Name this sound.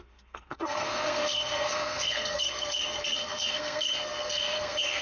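lathe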